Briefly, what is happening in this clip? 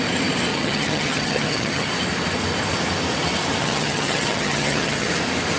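Freight train of empty flat wagons rolling past behind a PKP Cargo electric locomotive, a continuous rumble and clatter of wheels on rail.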